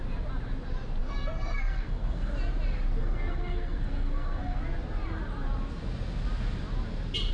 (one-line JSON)
{"title": "Ln., Sec., Zhongxiao E. Rd., Xinyi Dist., Taipei City - holiday", "date": "2016-12-18 15:27:00", "description": "holiday, traffic sound, Many tourists", "latitude": "25.04", "longitude": "121.56", "altitude": "14", "timezone": "GMT+1"}